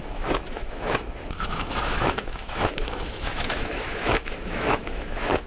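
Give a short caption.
Shaved ice crunching as it is bitten and chewed close to the microphone.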